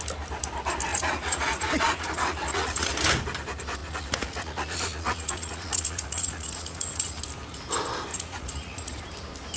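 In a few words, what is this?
dog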